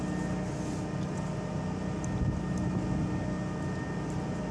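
A ship's engine running steadily: a constant drone with a steady hum.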